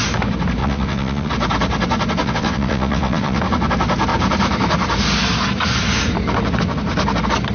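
China marker scribbling on drawing paper in quick, short back-and-forth strokes, about eight a second through the middle, over a low steady hum.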